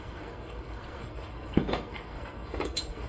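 A glass beer bottle being opened on a magnetic wall-mount bottle opener with a cap catcher: a short clunk about one and a half seconds in, then a bright metallic clink about a second later as the cap comes off.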